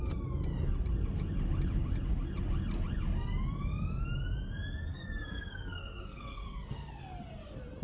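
Emergency-vehicle siren wailing, heard from inside a moving car over the low rumble of road noise: one slow fall ending about half a second in, then a new rise from about three seconds in that peaks and falls away until about seven and a half seconds in.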